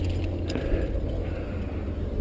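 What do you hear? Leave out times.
A climber's hands, shoes and gear scraping and clicking against rock, with a few sharp clicks and two dull thumps, over a steady low rumble on the head-mounted camera.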